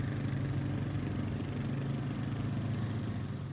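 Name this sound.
vehicle engine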